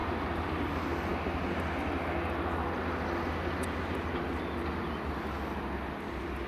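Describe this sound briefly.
Boeing 787-8 Dreamliner's two turbofan engines running at low taxi power as the jet rolls along the taxiway: a steady, even jet rumble with a low hum.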